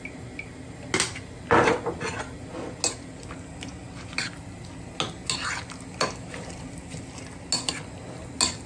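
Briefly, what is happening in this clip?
Metal fork clinking and scraping against a ceramic bowl as yogurt raita is stirred.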